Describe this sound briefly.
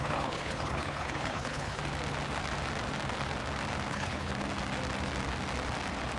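Heavy rain falling, a steady hiss.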